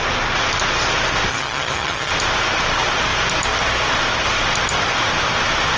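A few faint, short clicks at a computer, mostly in close pairs, over a steady low hiss of room tone.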